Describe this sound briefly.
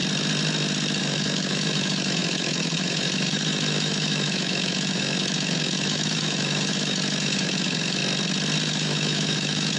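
Stihl two-stroke chainsaw idling steadily, with no revving.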